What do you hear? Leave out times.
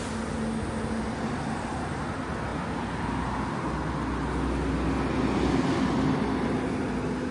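City street traffic: a steady wash of engine and tyre noise from passing cars and buses.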